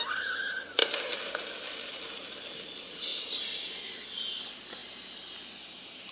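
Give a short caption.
A metal spoon scraping and knocking against the stainless steel inner pot of an Instant Pot while a pressure-cooked octopus is lifted out of its cooking liquid.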